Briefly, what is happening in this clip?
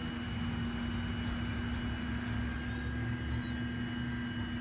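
Claw truck's engine running steadily under the load of its hydraulic knuckle boom and grapple, a constant hum with a faint high whine, as the grapple packs down and picks up storm debris.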